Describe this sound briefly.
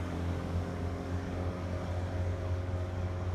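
The 140 hp John Deere turbo diesel of a Morbark Hurricane 2400XL drum chipper running.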